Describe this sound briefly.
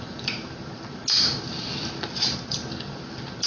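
Close-up eating sounds of biting and chewing corn on the cob: a few sharp, separate wet smacks and crunches.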